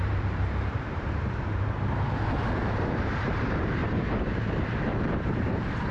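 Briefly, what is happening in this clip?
Road traffic: cars running and passing close by amid a steady hiss of road and wind noise, heard from a moving bicycle.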